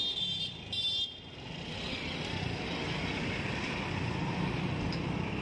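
Road traffic: two short horn honks near the start, then a goods truck passing close by, its engine and tyre noise building and then holding steady.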